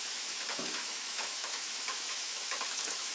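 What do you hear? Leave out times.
Irregular light metallic clicks and clinks of a wrench and bolts on steel brake-booster mounting brackets at a car's firewall, with a couple of duller knocks, over a steady hiss.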